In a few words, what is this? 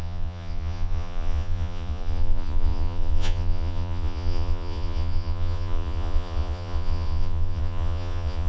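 outboard motor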